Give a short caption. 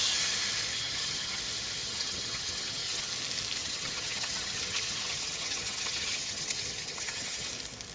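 Rib eye steak sizzling in hot oil in a cast iron skillet.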